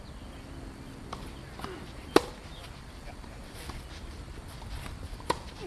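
Two sharp pops of a tennis ball struck by a racket, about three seconds apart, the first much louder, over a steady outdoor background hiss.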